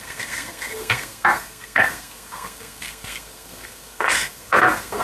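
Scattered clicks and knocks from hands handling an opened analogue multimeter's plastic case and its battery cells during a battery change, a few sharp ones about one and a half seconds in and a cluster near the end.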